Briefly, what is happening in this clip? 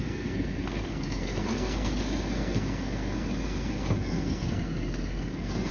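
Peterbilt 320 garbage truck with an Amrep Octo automated side loader, its diesel engine running as it works the curb and rolls up the street.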